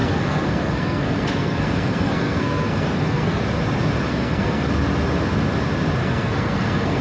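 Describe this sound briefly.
Electric multiple-unit train standing at the station platform, its onboard equipment giving a steady hum with a faint high tone.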